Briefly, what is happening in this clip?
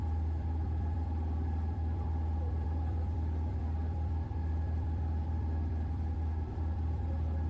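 Open tour boat's engine running steadily underway, heard from on board: a constant deep drone with a steady higher whine over it.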